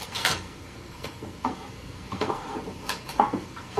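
Forks clicking and scraping against small cups of melted chocolate as coconut candies are dipped: a handful of light, scattered clicks and scrapes.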